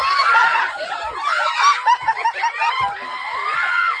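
A group of people laughing and shrieking over one another, with excited chatter mixed in.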